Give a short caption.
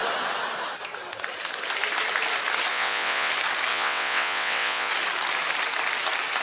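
Audience applauding.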